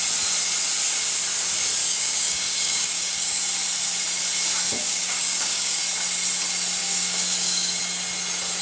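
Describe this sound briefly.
Sawmill log saw running and cutting pine saw logs: a steady motor hum under a loud hiss of cutting.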